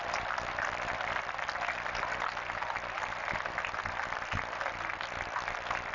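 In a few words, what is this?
audience applause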